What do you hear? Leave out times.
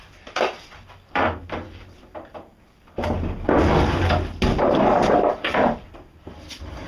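Several separate knocks and bangs.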